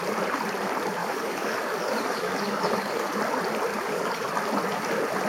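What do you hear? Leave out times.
Shallow river rapids: water running steadily over rock ledges in an even rushing hiss.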